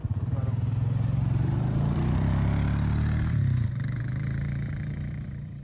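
Quad-bike (ATV) engine running with an even throb, then revving up in pitch as it pulls away and fading over the last couple of seconds.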